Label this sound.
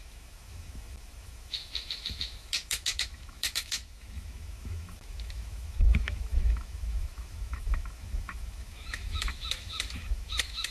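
airsoft gun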